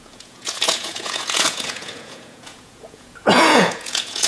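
Trading cards and pack wrappers rustling as they are handled, then a single loud cough about three and a half seconds in.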